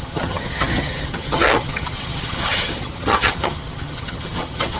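Handling noises as a small dog is lifted off a fabric folding camp chair: soft rustles, light taps and clicks, with a brief louder rustle a little over a second in and a couple more past the middle.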